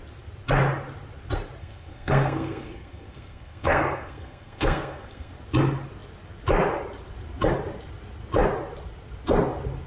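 Fingertips poking into a thick, dough-like slime made with sugar and flour, about a dozen sharp squishy pokes roughly one a second, each trailing off briefly.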